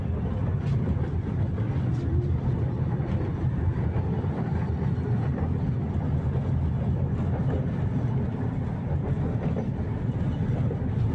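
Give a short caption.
Tatra T3SU tram running along the track: a steady, loud rumble of wheels and running gear, with clicks and clacks as the wheels pass over rail joints.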